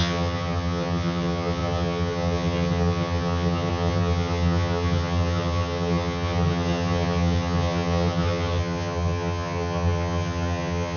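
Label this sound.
locomotive blower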